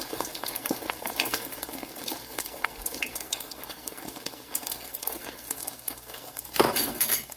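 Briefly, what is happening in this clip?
Beaten eggs sizzling and crackling in hot oil in a square nonstick frying pan. A few louder clinks of utensils break in.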